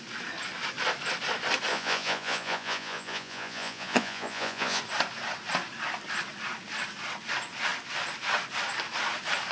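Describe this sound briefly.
Hands scrubbing a standard poodle's wet coat lathered with Chubbs shampoo bar.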